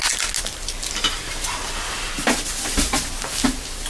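A few light clicks and taps of small handling noise, with a soft thump about three seconds in.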